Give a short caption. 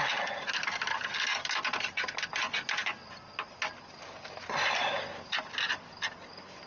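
Scattered metal clicks and knocks with a few short scrapes, as a power steering rack is shifted by hand against its mount to line up the bolt hole.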